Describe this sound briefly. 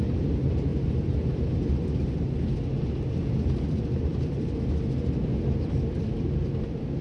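Airbus A330 cabin noise during the landing roll: a loud low rumble of engines and wheels on the runway.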